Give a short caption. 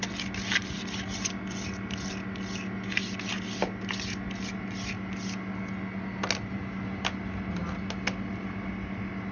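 A steady machine hum runs throughout.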